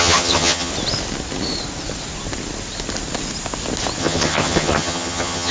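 Hooked roach splashing at the water's surface as it is played on a float rod, with small clicks of tackle handling; the splashing grows near the end as the fish is drawn in close.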